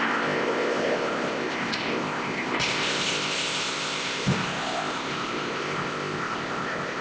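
High-frequency plastic welding and cutting press running through a cycle: a steady machine noise, a click as the sliding tray is pushed in, then a hiss that sets in sharply about three seconds in, and a short knock about a second and a half later.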